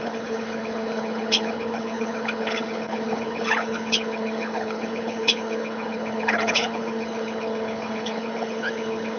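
Steady electrical hum, with a few brief high clicks and chirps over it.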